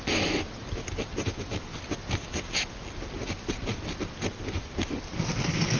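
Fine 0.2 mm M&G gel pen nib scratching across smooth notebook paper in short, quick strokes as characters are written, with brief pauses between strokes.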